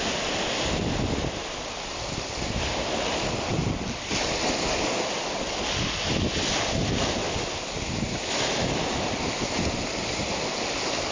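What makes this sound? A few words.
ocean waves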